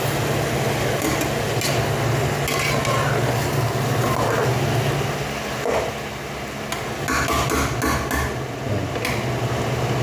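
Metal spoon stirring chopped beef tripe in an aluminium pot, with irregular clinks and scrapes against the pot's side and a quick run of knocks about seven to eight seconds in. A steady low hum runs underneath.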